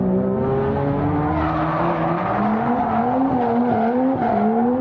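Drift car's engine revving hard as the car slides sideways through a corner, its pitch wavering up and down with the throttle and climbing again near the end, with tyres squealing.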